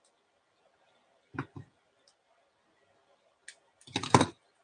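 Scissors snipping the ends of a satin ribbon bow: two short clicks about one and a half seconds in, then a quick run of louder snips and clicks near the end.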